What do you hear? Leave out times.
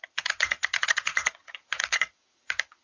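Typing on a 60% mechanical keyboard with clicky Kailh BOX White switches and SA-profile MiTo Mitospeed keycaps: quick runs of sharp clicks broken by short pauses.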